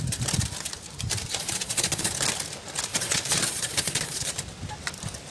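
Quick irregular clicking, rattling and scuffling from a bamboo bird cage as a hand reaches inside to catch a zebra dove, with the bird moving about against the bars; busiest about halfway through.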